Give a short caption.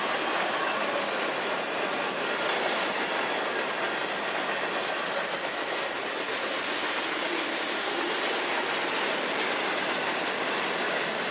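Freight cars of a passing train rolling through a grade crossing: steady wheel-on-rail noise.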